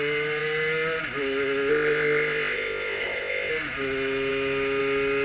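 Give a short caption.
Kohler-powered Prototype 1 race car's engine heard from the cockpit, pulling hard through the gears.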